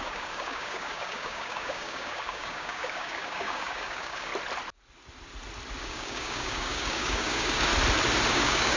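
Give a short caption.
Shallow rocky stream running over stones, a steady rushing.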